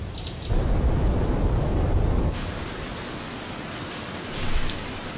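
Rushing, rain-like hiss of noise, like water spray, with a deeper rumble from about half a second in and a brief louder surge near the end.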